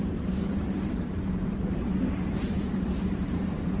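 Steady low hum at one constant pitch, with a rumble beneath it and a few faint rustles.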